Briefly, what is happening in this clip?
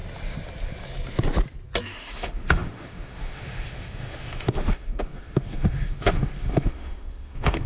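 Stunt scooter rolling on skatepark concrete, its wheels rumbling.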